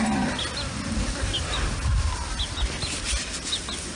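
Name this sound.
cow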